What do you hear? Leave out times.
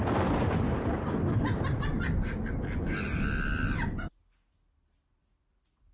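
Loud rush of a rainstorm and wind on the microphone.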